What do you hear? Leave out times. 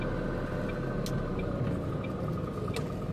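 Diesel engine and road rumble of a MAN concrete mixer truck heard from inside the cab as it pulls away from a junction and gathers speed, growing gradually louder.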